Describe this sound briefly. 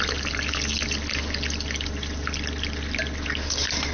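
Freshly steeped tea poured from a white teapot into an enamel mug.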